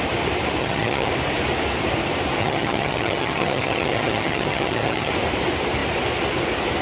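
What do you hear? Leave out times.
A steady rush of flowing water, like a stream or small waterfall.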